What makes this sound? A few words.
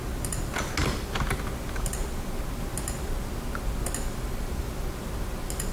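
computer keyboard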